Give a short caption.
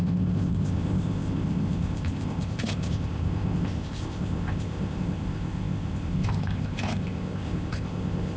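Water poured from a cup onto a lapidary cabbing machine's splash pan and running off down its drain hose, with scattered splashes and light knocks, over a steady low rumble.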